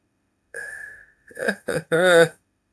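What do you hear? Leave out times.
A man's frustrated wordless vocal noises.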